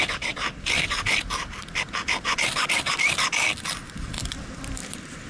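Leatherman blade scraped quickly and repeatedly down a fire-starting flint to throw sparks onto dung tinder, about four rasping strokes a second, stopping about three and a half seconds in.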